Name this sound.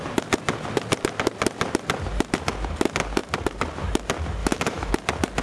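fireworks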